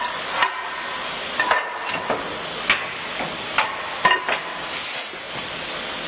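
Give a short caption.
Irregular metal knocks and clanks, several ringing briefly, over a steady workshop noise.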